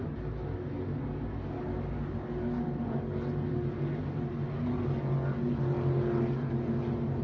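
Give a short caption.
Offshore racing powerboats' engines running at speed, a steady drone of several overlapping pitches.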